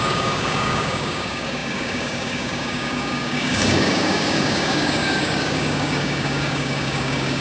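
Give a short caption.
A Chevy 5.7 L TBI V8 runs in drive with the truck up on jack stands, turning the driveline and the raised front wheels with four-wheel drive engaged.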